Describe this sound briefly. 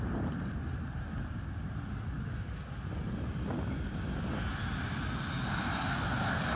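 Airbus A400M Atlas's four TP400-D6 turboprop engines and propellers during a display flypast.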